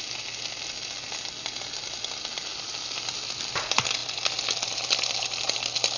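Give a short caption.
Ham slices frying in oil in a non-stick frying pan: a steady sizzle with scattered sharp pops. The sizzle grows louder as eggs go into the hot oil.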